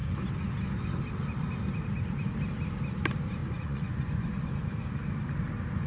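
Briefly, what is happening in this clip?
Boeing 737-700's CFM56-7B jet engines at taxi idle, a steady low rumble heard across the airfield.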